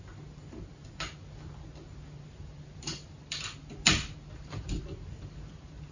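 A handful of light clicks as an Allen key is turned in the bolts of a scooter's handlebar clamp, tightening them down, the loudest about three and a half seconds in.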